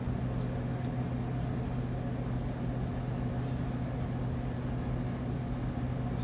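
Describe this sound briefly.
Steady hiss with a constant low hum underneath, unchanging throughout, with no distinct sounds standing out.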